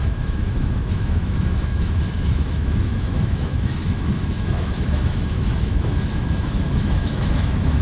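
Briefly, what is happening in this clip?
Freight cars of a mixed manifest train rolling past at close range: a steady heavy rumble with occasional knocks as the wheels clack over rail joints, and a thin steady high whine.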